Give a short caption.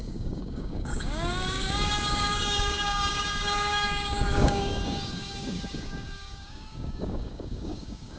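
Quantum 2204 2300KV brushless motor spinning a Gemfan 6045 propeller on 3S, running at about half throttle.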